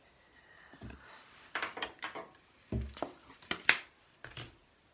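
Handling noise close to the microphone: scattered clicks, light taps and a couple of soft knocks as small makeup items are moved about, with a sharper click a little before the end.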